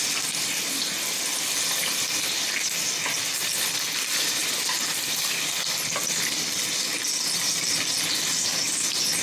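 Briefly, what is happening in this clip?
Thick Yamagata beef steak sizzling on a hot electric griddle plate: a steady, crackling frying hiss with a few sharp pops.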